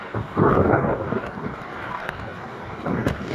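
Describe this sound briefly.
Hurricane wind and heavy rain: a steady rushing roar of wind-driven rain, with gusts swelling several times.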